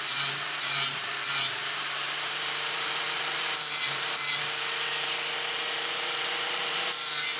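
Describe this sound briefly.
Handheld angle grinder running while its disc grinds down the weld and edges of a repaired snowmobile rear-skid rail, smoothing the track-adjustment slot. A harsh scraping hiss sits over the steady motor hum.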